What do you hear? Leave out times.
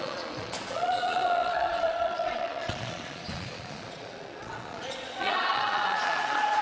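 Futsal match sounds in an echoing sports hall: the ball being kicked and thudding on the court floor.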